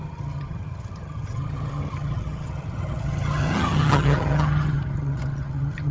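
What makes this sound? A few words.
motor vehicle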